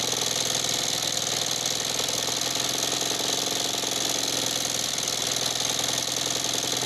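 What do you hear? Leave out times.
Embroidery sewing machine running fast and steadily as it stitches free-hand embroidery on cloth in a hoop, a rapid, even needle clatter.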